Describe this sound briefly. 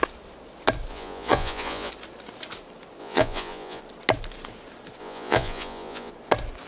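Skrama bush knife chopping into a small wooden log.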